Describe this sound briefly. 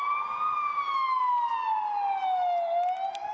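Ambulance siren in a slow wail.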